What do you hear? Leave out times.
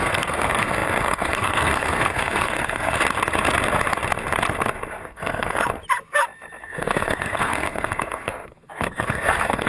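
Traxxas radio-controlled truck driving over grass, heard from a camera mounted on the truck.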